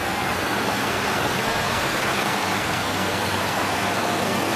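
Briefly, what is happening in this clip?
A loud, steady rushing noise with a vehicle's engine running and a crowd of men's voices.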